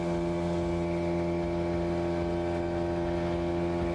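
Motorboat engine running steadily with the boat under way: an even, unchanging drone.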